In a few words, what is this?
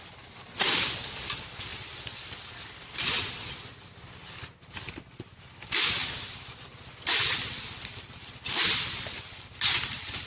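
rustling foliage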